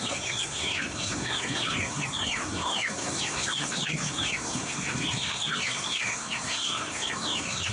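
A flock of eight-week-old pullets peeping: many short, high, falling calls, several a second, overlapping without a break.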